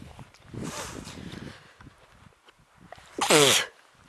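A person sneezing once, loudly, near the end, the voiced part of the sneeze dropping in pitch.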